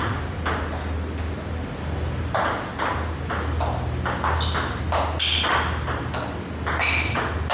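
Table tennis ball knocking off bats and table: a couple of taps at first, then a quick rally of sharp pocks, about two or three a second, from about two and a half seconds in. A steady low hum runs underneath.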